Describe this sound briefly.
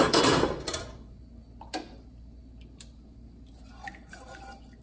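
Metal tongs clinking against an enamelled stock pot and a ceramic plate as poached chicken pieces are lifted out of the broth, with broth dripping.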